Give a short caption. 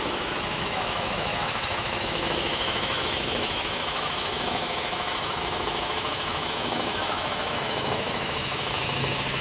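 Richpeace large-area automatic sewing machine running: the sewing head stitching a framed quilted panel as the gantry carries it around, a steady mechanical whirr with a strong hiss.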